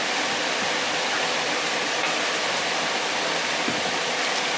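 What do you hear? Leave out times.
Steady hiss of background noise.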